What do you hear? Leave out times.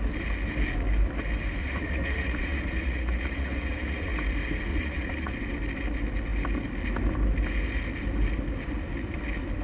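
Steady rush of airflow over a hang glider in flight, buffeting the microphone of a camera mounted on the glider, with a deep rumble that swells and eases slightly.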